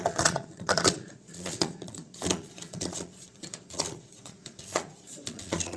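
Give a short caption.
Plastic drain-pump filter cap of a front-loading washing machine being turned by hand in its housing.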